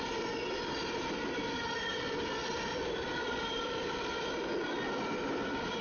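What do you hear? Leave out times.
Empty coal hopper cars of a CSX freight train rolling steadily past, steel wheels on rail, with faint wavering squeal tones from the wheels.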